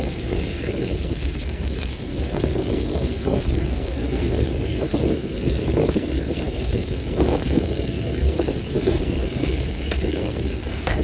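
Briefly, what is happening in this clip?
Bicycle rolling along a dirt track covered in fallen leaves: tyres crackling over the leaves and ground.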